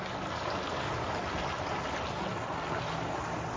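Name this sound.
running water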